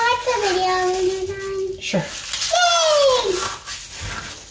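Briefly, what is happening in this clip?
A young girl's voice.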